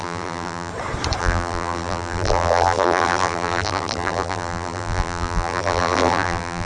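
A person wading through a shallow creek: water swishes around the legs in two swells, about three and six seconds in, with scattered light clicks.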